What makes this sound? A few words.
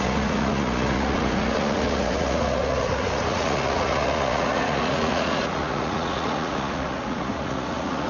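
bus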